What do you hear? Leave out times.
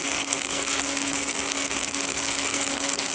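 Stick-welding arc from a 3/32-inch 7018 electrode at 85 amps DCEP, laying a fill pass on carbon-steel pipe: a steady, even crackling sizzle with a steady hum underneath.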